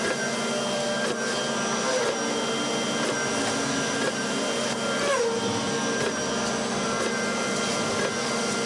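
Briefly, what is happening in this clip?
Concrete mixer truck running while it discharges concrete down its chute: a steady mechanical drone and whine from the engine and the drum drive.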